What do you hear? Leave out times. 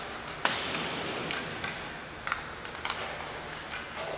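Sharp clacks of hockey sticks and pucks on the ice, scattered and irregular, ringing in a large, mostly empty arena over a steady hall background.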